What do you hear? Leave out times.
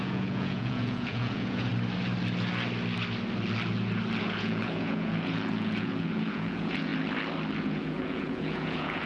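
Battle of Britain Memorial Flight formation of an Avro Lancaster, a Douglas Dakota and two single-engine fighters flying past, their many piston engines and propellers droning together loudly and steadily, with a rough, beating edge from the engines running slightly out of step.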